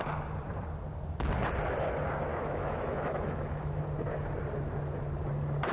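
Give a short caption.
1944 battlefield field recording of artillery and machine-gun fire: rolling gunfire and explosions that swell up suddenly a few times.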